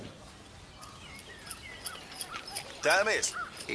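Film soundtrack of a rural outdoor scene: a low steady background with small bird chirps, then about three seconds in a few loud, harsh, arching calls like crows cawing, followed by a brief line of dialogue at the very end.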